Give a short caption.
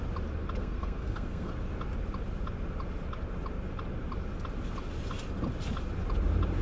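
A car driving in city traffic on wet pavement: a steady low engine and road rumble that swells as the car gets moving and eases again as it slows in traffic.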